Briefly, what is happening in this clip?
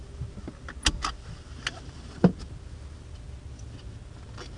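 Driver pulling off racing gloves and a full-face helmet in a car cabin: a few sharp clicks and knocks from the gear.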